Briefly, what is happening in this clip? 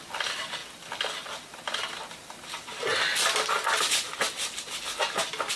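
Screwdriver turning a screw and small hard parts clicking and scraping inside a gate-opener control box as its transformer is fastened in place.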